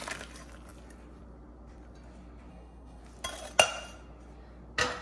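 Broth pouring and splashing through a fine-mesh metal strainer into a glass bowl for under a second. After a pause, two sharp metallic clanks that ring briefly, about three and a half seconds in, and a short clatter near the end, as the metal pan and strainer are knocked and set down.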